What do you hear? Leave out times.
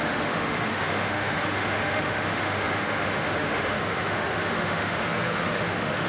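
Heavy diesel construction machinery running steadily.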